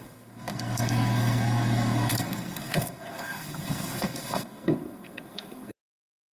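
A small car: a steady low hum for about a second and a half, then one loud sharp click and a few lighter clicks and key rattles near the ignition, before the sound cuts off abruptly.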